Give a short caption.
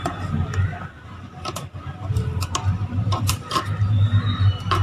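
Small metal spoon stirring thick semolina kesari in a miniature clay pot, making light irregular clicks and scrapes against the pot.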